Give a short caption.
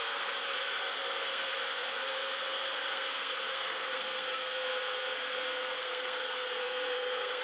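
Cabin noise of a Boeing 737 heard from a window seat over the wing during descent: the steady rush of airflow and the turbofan engines' whine.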